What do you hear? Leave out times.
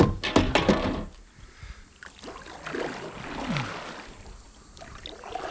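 Water splashing as a smallmouth bass held by the lip is dipped into the river beside a kayak.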